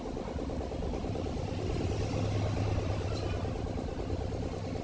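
An engine idling steadily, running a little louder between two and three seconds in.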